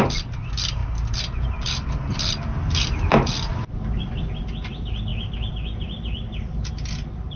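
Ratchet wrench clicking in repeated strokes, with a few sharp metallic knocks among them; the clicking stops about three and a half seconds in, and after that birds are chirping.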